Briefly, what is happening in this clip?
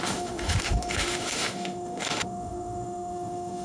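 Dry bamboo-leaf wrapping of a zongzi crinkling and tearing as it is peeled open by hand: a string of short crackles.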